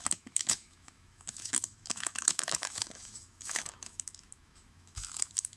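Foil wrapper of a Topps football card pack being torn open and crinkled, in several short bursts of crackling with pauses between them.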